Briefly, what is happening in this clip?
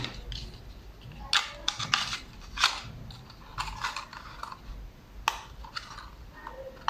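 Irregular plastic clicks and snaps as a small folding camera quadcopter is handled and its arms are swung out.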